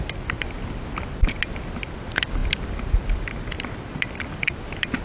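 Raindrops tapping on the camera, heard as irregular sharp ticks, a few of them louder, over a faint steady hiss of rain.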